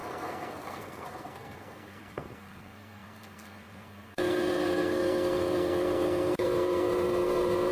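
A motor-driven machine running steadily, a hum of several unchanging tones that starts abruptly about four and a half seconds in and stops abruptly about four seconds later, with a brief dip in the middle. Before it there is a fading noisy sound and a single click.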